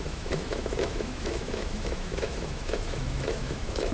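Fingers pressing the door seal into the groove of a Sub-Zero refrigerator's plastic dairy compartment, making small irregular clicks and rubbing.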